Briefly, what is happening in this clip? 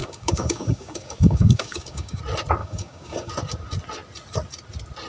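Irregular small knocks and rubbing against the wooden gunwale of a fishing boat, from hands working a small tool on the rail, with quiet gaps between.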